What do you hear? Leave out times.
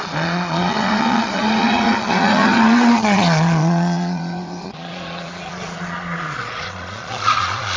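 Lada saloon rally car's engine revving hard, its pitch climbing and dropping through gear changes.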